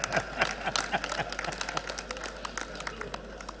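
An audience applauding, many hands clapping densely at first and thinning out toward the end.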